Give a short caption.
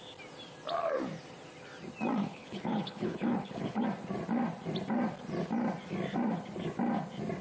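A female leopard giving her sawing territorial call, the rasp.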